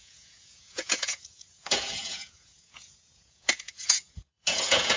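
Metal tongs clinking against the grill grate and a metal serving tray as grilled pork ribs are lifted off, with a few sharp clicks and two short scraping, rustling noises.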